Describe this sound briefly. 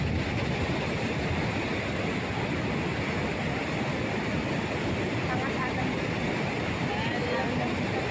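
River floodwater rushing steadily through a dam weir, a continuous even rush of water from a river in flood.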